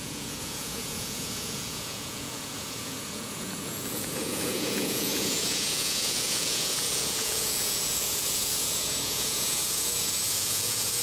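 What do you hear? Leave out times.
Radio-controlled model jet's engine running on the ground with a high, steady whine.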